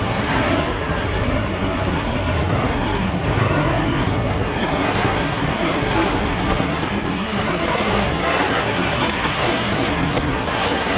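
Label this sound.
storm wind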